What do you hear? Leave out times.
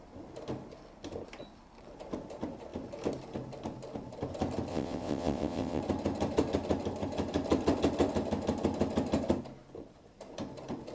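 Domestic sewing machine top-stitching a folded fabric edge.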